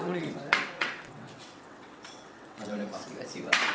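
Spoons and cutlery clinking against ceramic plates and cups during a meal: a few sharp clinks, the loudest near the end.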